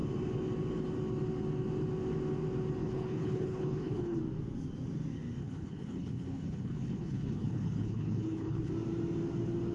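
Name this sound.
vehicle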